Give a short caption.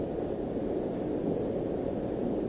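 Steady low rushing noise with no speech: the background noise floor of an old sermon recording in a large hall, hiss and room rumble.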